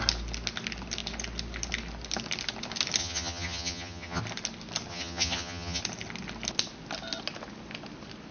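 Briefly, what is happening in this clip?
Water-soaked silica gel desiccant beads in a glass crackling and popping with rapid, irregular clicks, like popcorn, as they crack from the heat released when they take up water.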